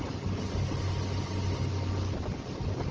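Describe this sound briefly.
Ferry's engine running with a steady low hum, under wind on the microphone and the rush of water from the wake.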